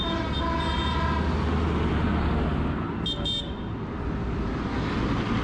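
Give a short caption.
Large modern tractors, a New Holland and a John Deere among them, driving past one after another with engines running and tyres on the road.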